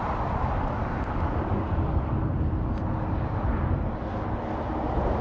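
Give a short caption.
Jet engines of an Airbus A330 airliner, a loud steady rushing noise with a faint low hum underneath.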